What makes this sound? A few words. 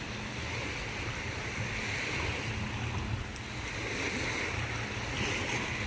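ocean waves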